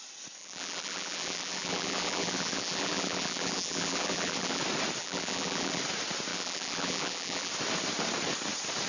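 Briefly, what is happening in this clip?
Ultra Duster can of compressed-air duster spraying through its red straw nozzle in one long, loud, steady hiss, blowing rubbing alcohol off a wet iPhone 5 logic board.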